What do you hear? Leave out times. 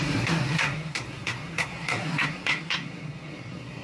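A claw hammer driving nails into a pallet-wood table frame.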